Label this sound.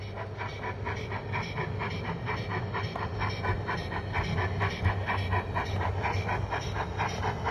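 model train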